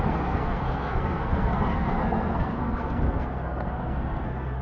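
Road traffic passing on the adjacent highway bridge: a steady rushing of tyres and engines with a low rumble, slowly fading as the vehicles move away.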